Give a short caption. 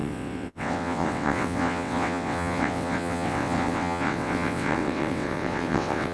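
Water boiling hard in a metal wok with baby corn and squash in it: a dense, continuous bubbling crackle of small pops.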